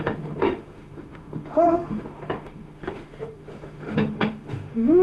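Bowls and plates clinking and knocking against each other and the table as upturned covering dishes are lifted off plates of food: a handful of sharp clinks. A couple of short vocal sounds from a person come in between, one near the end.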